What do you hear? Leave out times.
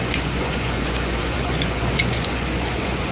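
Scattered light clicks and taps of a metal brake proportioning valve and its bracket being handled and turned over in the hands. Some of the clicks come close together in small clusters.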